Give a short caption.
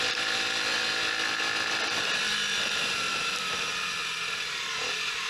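Mash Fifty 50 cc motorcycle's small single-cylinder engine running at a steady cruising speed under the rider, with wind noise.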